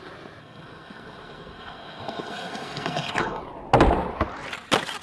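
Skateboard wheels rolling on concrete, getting louder as the board picks up speed. Just before 3.5 seconds in comes a sharp clack as the board pops onto a ledge, then the loudest sound, the trucks grinding along the ledge edge, and a sharp crack about half a second later as the board lands back on the ground and rolls on.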